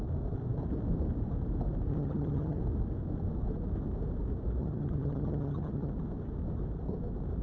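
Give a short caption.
A steady low rumbling noise with no distinct events in it.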